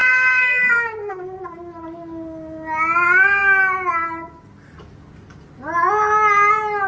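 A grey shorthair cat yowling: three long, drawn-out calls, the first rising sharply at its start and then slowly falling, the other two shorter with a wavering pitch.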